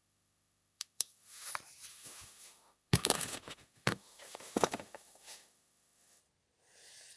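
Handling noise of a phone rubbing and knocking against clothing: two sharp clicks, then scratchy rustling of fabric over the microphone with several loud knocks in the middle, dying away to faint rustles.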